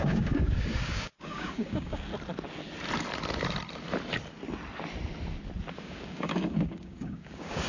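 Wind buffeting the microphone, cut off abruptly about a second in; after that, quieter wind and water with scattered knocks and clicks from handling rods, reel and landing net in a small wooden rowboat.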